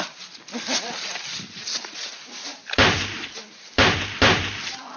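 Three loud, sharp bangs: one about three seconds in, then two more about a second later and half a second apart, each dying away quickly. Quieter rustling and knocking runs between them.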